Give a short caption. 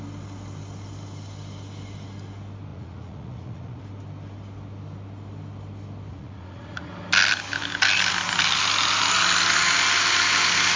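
Wood lathe spinning a large segmented wooden bowl while a hand-held turning gouge cuts its inside: a loud, steady hiss of wood being shaved.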